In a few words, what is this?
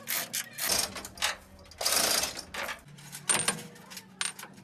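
hammer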